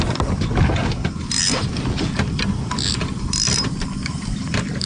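Fishing reel being worked: a run of small mechanical clicks and ratcheting ticks, with four short whirring bursts.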